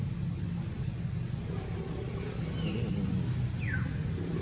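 A steady low motor-like rumble. Near the end, a few short falling whistles rise above it.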